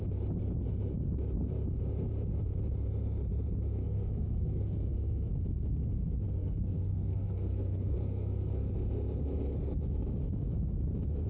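Honda NC750X motorcycle on the move: steady low rumble of its parallel-twin engine, mixed with wind noise on the microphone.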